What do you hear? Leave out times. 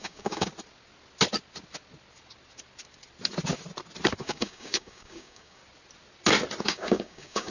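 Box cutter slicing and scraping through the plastic lid of a Sterilite storage tote, in several spells of rasping, with irregular clicks and knocks from the lid being handled in between.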